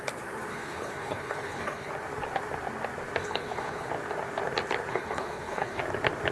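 Wire balloon whisk stirring a thick cream mixture in a glass bowl: soft wet squishing with light clicks of the wires against the glass, getting quicker and louder in the second half.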